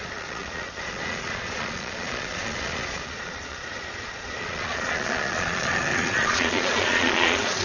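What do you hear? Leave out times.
Garden hose spraying water onto an inflatable stand-up paddle board.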